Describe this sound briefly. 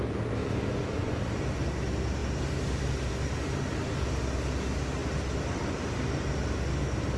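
Takeuchi TB2150 excavator's diesel engine running under working load, swelling and easing as the machine digs.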